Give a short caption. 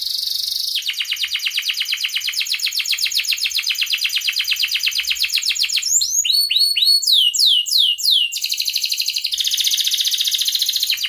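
Male domestic canary in breeding condition singing: long, rapid, loud trilled phrases and rolls.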